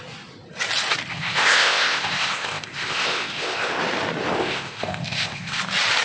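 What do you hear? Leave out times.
Dry leaves rustling and crunching as they are handled and stuffed into a woven fabric compost bag.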